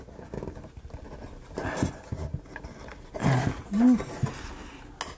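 Light handling noise and a couple of sharp clicks as a stubborn tab of a book nook kit piece is forced into its slot, with a short strained grunt of effort about three and a half seconds in.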